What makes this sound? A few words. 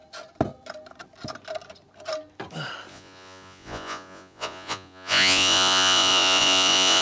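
bandsaw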